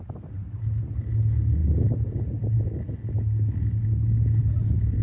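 Boat's motor running with a steady low drone, getting louder about half a second in and then holding.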